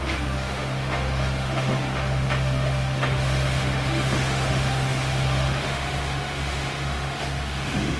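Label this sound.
construction machinery engine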